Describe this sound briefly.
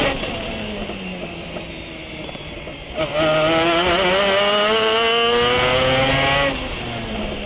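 Pro Mazda open-wheel race car engine heard onboard at full throttle. Its pitch climbs through each gear and drops sharply at each upshift. It goes quieter several times as the driver lifts and brakes for corners.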